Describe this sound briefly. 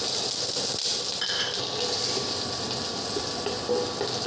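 Cumin and carom seeds sizzling in hot oil in a kadhai, stirred with a wooden spatula that taps and scrapes the pan.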